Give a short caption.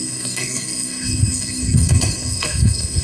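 Knife cutting into a Granny Cantrell tomato at a table.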